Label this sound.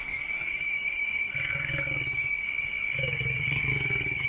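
leopard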